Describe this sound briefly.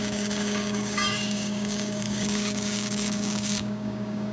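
Arc welding on the cracked steel mower deck.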